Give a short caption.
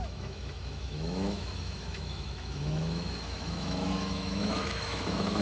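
Off-road 4x4 engines: first a steady low engine drone.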